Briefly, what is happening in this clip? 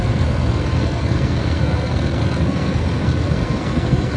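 Steady low rumble of heavy traffic at a railroad crossing, a semi truck's engine among it.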